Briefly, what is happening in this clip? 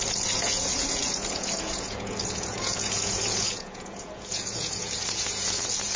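Melted butter sizzling and bubbling in a stainless steel pan.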